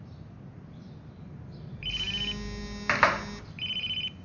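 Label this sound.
phone ringtone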